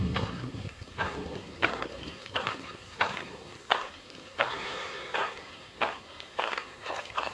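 Footsteps of someone walking at a steady pace on a sandy dirt path, each step a short scuffing crunch, about three steps every two seconds.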